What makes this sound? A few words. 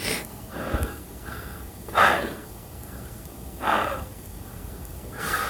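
breathing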